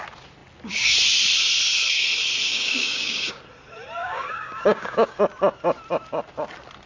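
A loud, steady hiss that starts suddenly about half a second in and cuts off abruptly about two and a half seconds later. It is followed by a man's voice in short, rhythmic laugh-like bursts, about four a second.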